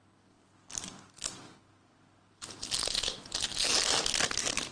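Plastic wrapper of a Panini Hoops trading-card pack crinkling and tearing open by hand: two brief rustles about a second in, then a longer stretch of ripping and crinkling.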